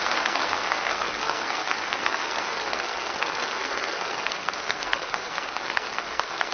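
Large seated audience applauding steadily in a big auditorium: a dense, even wash of many hands clapping.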